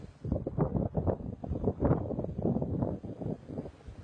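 Wind buffeting the microphone in uneven gusts, a loud, low rumble that surges and drops.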